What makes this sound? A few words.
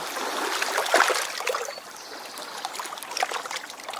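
river water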